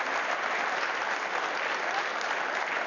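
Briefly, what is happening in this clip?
Audience applauding steadily, a dense mass of hand claps without a break.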